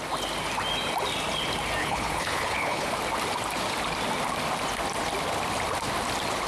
registrazione effettuata sulla sponda del fiume Candigliano con uno Zoom H2N in modalità MS